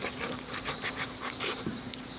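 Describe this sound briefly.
Insects chirring in a steady, unbroken high-pitched drone.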